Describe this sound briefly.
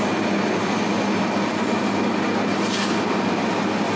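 A steady machine hum with a low drone throughout.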